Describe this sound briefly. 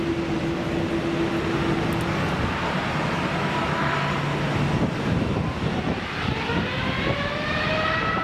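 Boeing 787-9's GEnx turbofan engines at idle thrust as the airliner taxis, a steady hum.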